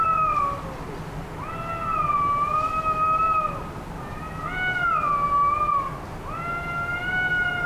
Sound effects > Animals
Cat chorus recorded by an overnight drop rig in Aroumd, Morocco. The equipment used was a pair of Primo EM272s into a Zoom F3. Recorded early morning 13th May, 2025. The sound of a nearby river (Oued Rheraya) is also heard (this is not machine hiss). The brief performance is brought to an abrupt end when someone opens a creaking door.